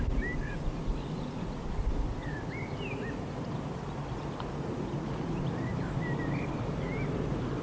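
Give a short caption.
Birds chirping now and then over a low outdoor rumble, with a couple of low thumps.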